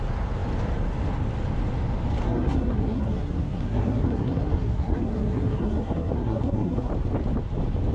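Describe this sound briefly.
Steady wind noise buffeting the microphone while riding at bicycle-racing speed, with a few light clicks.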